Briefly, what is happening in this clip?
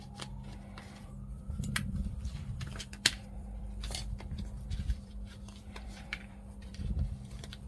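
A faint siren wailing.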